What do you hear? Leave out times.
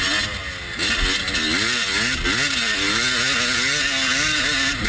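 Yamaha YZ250 two-stroke single-cylinder dirt bike engine being ridden hard, its pitch climbing and dropping again and again with throttle and gear changes.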